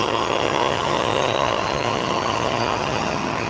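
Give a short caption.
Two SNCF BB 67400 diesel locomotives in multiple working, running under power as they haul a Corail passenger train away.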